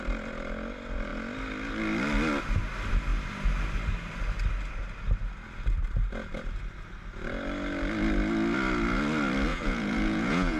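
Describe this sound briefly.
Honda CRF250's single-cylinder four-stroke engine revving hard under a motocross ride, the pitch climbing again and again and dropping sharply at each shift or throttle chop.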